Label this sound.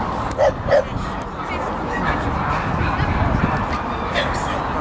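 dog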